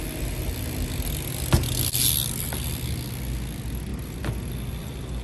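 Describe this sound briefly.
BMX bike riding along, its tyres rumbling and hissing on the ground with a steady low hum.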